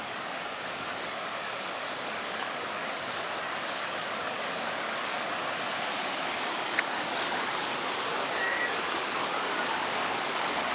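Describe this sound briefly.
Storm floodwater rushing across a flooded parking lot.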